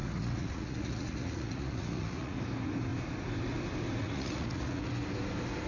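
Steady low rumble of road traffic, with a few faint clicks about four seconds in.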